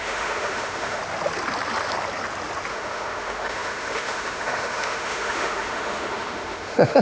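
Steady wash of sea water along the shore. A few short, loud sounds come about six and a half seconds in.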